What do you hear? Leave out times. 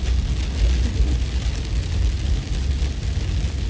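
Steady, dense hiss of pattering hail over a deep, constant rumble of wind.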